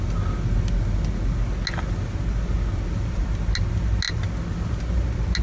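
GQ GMC-300E Plus Geiger–Müller counter clicking at random intervals, four short clicks here, each one a detected count; the rate is about 50 counts per minute, a background dose rate near 0.32 µSv/h. A low steady rumble lies underneath.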